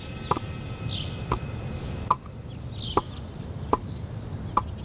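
Slow, evenly paced footsteps: sandals clacking sharply six times, a little under a second apart.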